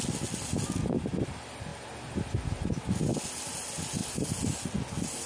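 Tiny servo gear motors of a miniature RC truck spinning its wheels in two short spells, heard as a thin high hissing whir, about three seconds in and again near the end. Throughout there are light irregular knocks and taps from handling the truck and tapping the phone screen; these are the loudest sounds.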